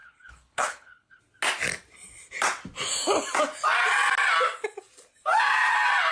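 A few sharp smacks about a second apart, then excited voices and two long, loud screams of excitement over an unwrapped gift. The sound cuts off suddenly near the end.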